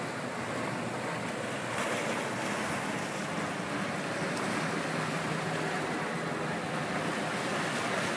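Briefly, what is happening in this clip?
Sea surf washing and breaking over shoreline rocks, a steady rushing wash of water.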